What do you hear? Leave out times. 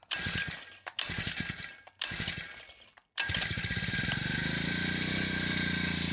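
Huasheng 144F 53cc four-stroke engine being pull-started: three short cranking bursts on the recoil starter.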